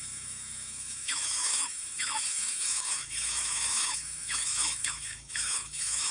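A small homemade RC-boat propeller on a DC motor shaft, spinning in a tub of water, churning and splashing it in a series of surges, over a steady low motor hum.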